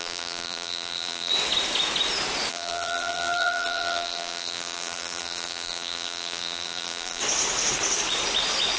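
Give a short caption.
Several New Zealand forest birds, among them South Island robins, grey warbler and bellbird, sing over one another in high thin trills and warbles.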